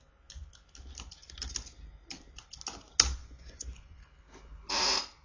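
Light, irregular keystrokes on a computer keyboard, with one sharper click about three seconds in and a short burst of noise near the end.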